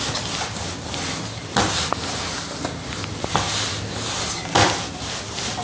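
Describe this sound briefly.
Wooden rolling pin rolling out kaju katli dough on a paper sheet over a plastic chopping board: irregular sharp knocks and clicks as the pin is set down and pushed back and forth, with rustling of the paper between them.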